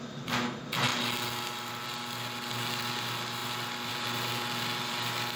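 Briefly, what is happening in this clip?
Stick (shielded metal arc) welding on steel.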